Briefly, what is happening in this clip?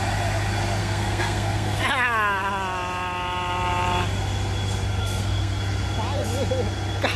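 Heavy diesel truck engine pulling steadily up a steep grade, a constant low drone.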